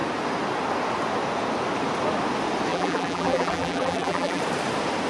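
Steady outdoor ambient noise at an even level, with no distinct event standing out.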